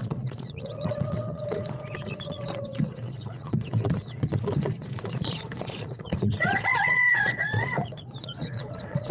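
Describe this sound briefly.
Baby chicks peeping continuously in a quick scatter of short, high chirps.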